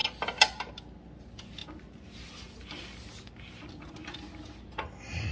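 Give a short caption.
Ratchet wrench turning the drive-belt tension bolt on a zero-turn mower's steel frame, tensioning the belt. There are irregular sharp metal clicks and clinks.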